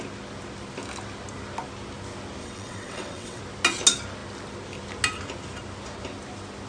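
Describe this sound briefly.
Steel spoon clinking and scraping against a kadhai while spinach leaves are lifted out of hot water: about ten sharp, irregular clinks.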